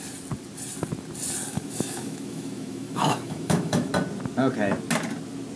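A spoon stirring peas in a stainless steel saucepan: scraping against the pot with scattered light clinks and knocks, busiest in the second half.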